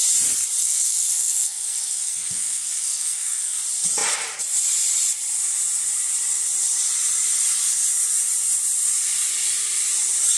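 Loud, steady hiss of compressed-air assist gas blasting from the nozzle of a 1500 W fiber laser cutter's head as it cuts 2.7 mm carbon steel. A short thump comes just before the hiss starts, and the hiss cuts off near the end.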